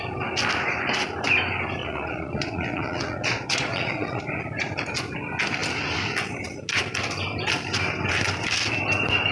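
Wet clothes being handled and draped over a clothesline: soft, irregular rustles and flaps of cloth, with one sharper click about six and a half seconds in. Faint bird chirps sound behind it.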